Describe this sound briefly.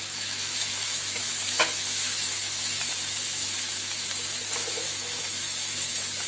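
Shredded cabbage and onions sizzling in hot oil in a frying pan while a slotted metal spatula stirs them, a steady hiss.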